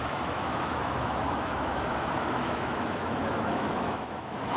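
Street traffic: cars driving by with a steady road noise that dips briefly about four seconds in, then swells again.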